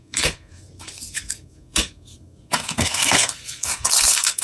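Plastic wrapper of a trading card pack being torn open and crinkled, starting about two and a half seconds in and growing louder toward the end. Before it, a few light clicks of cards being handled.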